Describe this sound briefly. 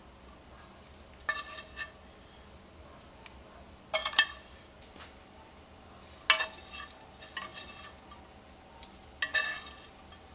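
Wooden chopsticks clinking against small cast-iron pans while sliced beef is piled in: about six scattered clinks, some in quick pairs, each leaving a short ringing tone.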